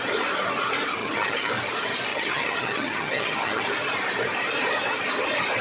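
Steady rain falling on broad leaves: an even hiss.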